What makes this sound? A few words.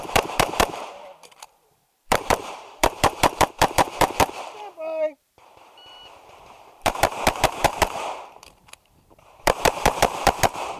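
pistol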